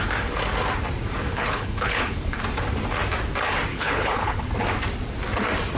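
Microfiber towel rubbing across car paintwork in a series of irregular swishing strokes, with a sharp click near the end.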